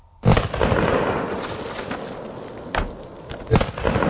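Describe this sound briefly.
Mossberg 590 .410 pump-action shotgun firing a string of 3-inch birdshot rounds, with the pump action clacking between shots.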